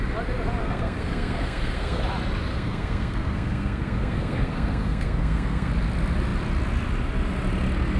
Zhonghua Rd., Taitung - Intersection
Traffic Sound, Binaural recordings, Zoom H4n+ Soundman OKM II